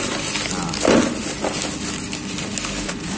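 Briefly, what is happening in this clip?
Bubble wrap and plastic packaging crinkling as small tricycle parts are unwrapped by hand, with irregular clicks and clinks of hard plastic and metal parts knocking together, over a steady background hum.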